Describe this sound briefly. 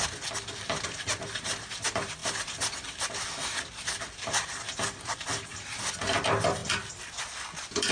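A screwdriver undoing the screws at the bottom of a Bosch/Siemens washing machine's metal front panel: faint scraping and ticking of the tool in the screw heads, with a few sharp knocks.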